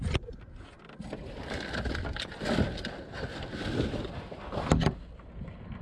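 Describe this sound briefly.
Hands rummaging through trash in a dumpster: plastic bags and cardboard boxes rustling and crinkling.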